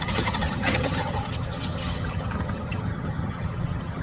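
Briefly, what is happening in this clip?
Steady low rumble of a car's cabin.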